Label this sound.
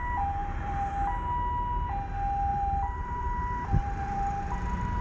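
siren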